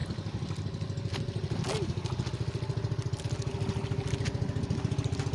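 Small boat engine idling with a fast, even chugging pulse.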